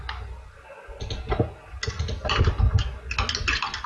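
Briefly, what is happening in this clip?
Small cosmetic dropper bottles being handled and set down on a table.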